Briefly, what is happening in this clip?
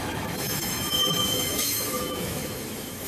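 A Class 144 Pacer four-wheeled diesel railbus running slowly past with a high squeal from its wheels over the rumble of the train.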